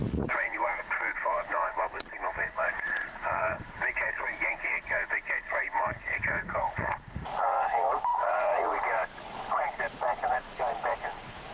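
A distant amateur station's voice on 40 m single sideband (7160 kHz LSB) coming from the loudspeaker of the home-built Knobless Wonder transceiver: thin, narrow-band speech over a faint hiss.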